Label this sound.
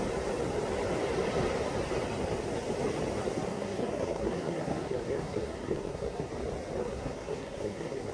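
ocean waves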